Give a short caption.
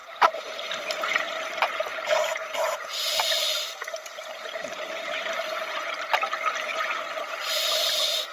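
Underwater sound of a scuba diver breathing through a regulator.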